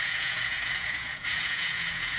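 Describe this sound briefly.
Arrow with a Simmons Landshark broadhead spinning on an arrow spinner.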